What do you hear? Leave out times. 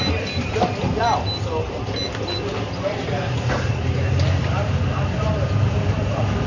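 Towboat engines running steadily at low maneuvering speed while pushing a boat lashed alongside in a hip tow.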